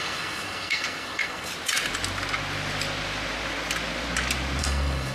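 Sharp metallic clinks and taps of hand tools and parts at the timing end of a Toyota 3S-FE engine, about nine separate clicks spread through. A low steady hum comes in about halfway and grows louder near the end.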